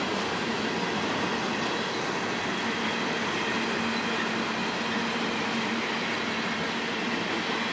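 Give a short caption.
Freight train of flatcars loaded with open-top trash containers rolling past close by: a steady, loud rolling noise of steel wheels on rail, with thin wheel squeals coming and going.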